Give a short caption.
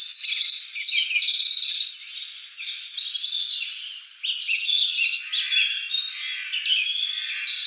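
Many small birds chirping and trilling at once: quick high chirps, short down-sweeping calls and rapid trills that rise and fall in loudness.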